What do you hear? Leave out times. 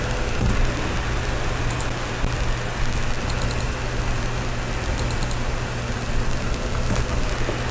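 Computer mouse clicks and keyboard key presses, scattered and soft.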